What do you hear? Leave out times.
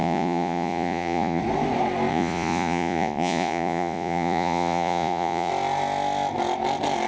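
A Ford Mustang's engine revving hard through a burnout, held at high revs with the pitch rising and falling in waves, over the hiss of spinning tyres.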